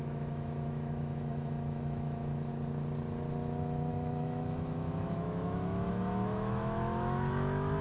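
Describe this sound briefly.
Yamaha MT-10's crossplane inline-four (CP4) engine pulling through its mid range, heard from the rider's seat.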